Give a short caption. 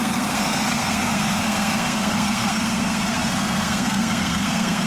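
Pilatus PC-24's twin Williams FJ44-4A turbofan engines running at taxi power: a steady loud jet rush with a high whine.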